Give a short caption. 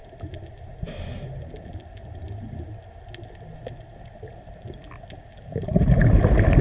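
Underwater diver breathing.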